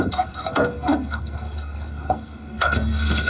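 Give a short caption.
Screwdriver working the terminal screws of a moulded-case circuit breaker as the wires are tightened in: a few sharp metal clicks at irregular intervals.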